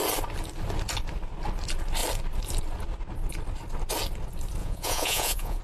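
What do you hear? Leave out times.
Close-miked eating: crunching bites into cheese-coated fried chicken and chewing, with a few loud crunches standing out, over a steady low hum.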